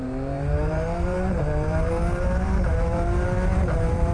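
Yamaha MT-09's inline-three engine, fitted with a full aftermarket exhaust, accelerating hard. Its pitch climbs steadily and drops briefly at each of three quick upshifts, about a second apart, then climbs again.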